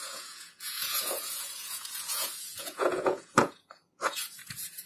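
Rustling and scraping handling noise from a small plastic servoless retractable landing-gear unit being handled by hand, with a sharp click near three and a half seconds in.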